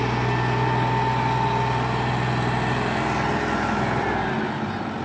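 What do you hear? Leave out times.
Ursus 3512 tractor's three-cylinder diesel engine running steadily under load, pulling a trolley full of sand.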